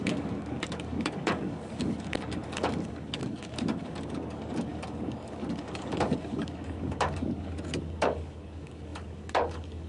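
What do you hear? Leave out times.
Hail and heavy rain pounding on a truck's roof and windshield, heard from inside the cab.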